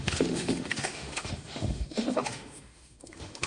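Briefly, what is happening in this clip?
A dog chewing and smacking its lips as it eats raw meat: wet, irregular chomps, smacks and licks.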